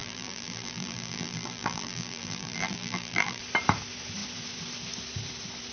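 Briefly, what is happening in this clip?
Stone pestle knocking and scraping in a stone mortar (cobek and ulekan) as turmeric, coriander and salt are ground for a spice paste.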